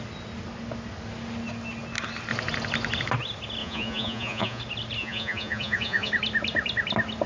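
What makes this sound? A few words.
bird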